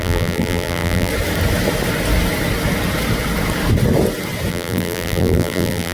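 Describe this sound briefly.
Fire engine engine idling steadily.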